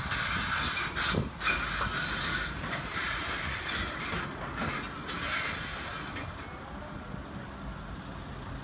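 Hydraulic excavator demolishing a building: a dense, loud noise of crunching and scraping debris over the machine's engine, with a couple of sharp knocks about a second in, easing off in the last few seconds.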